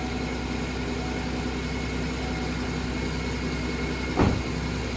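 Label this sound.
car engine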